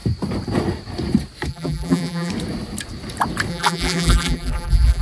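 Scattered knocks, clicks and low thumps of a person stepping from the bank into a skin-on-frame canoe and moving about in it, with a few heavier thumps near the end.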